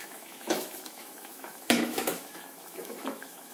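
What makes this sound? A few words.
saucepan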